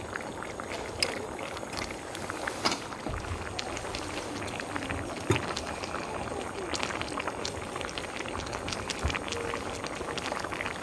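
A pot of chicken, sausage and vegetable stew simmering on a camping stove, bubbling steadily with scattered small pops and a few sharper clicks.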